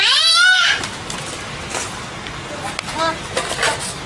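A cat's long, loud meow in the first second, its pitch rising and then falling. About three seconds in comes a sharp click, then a short, fainter call.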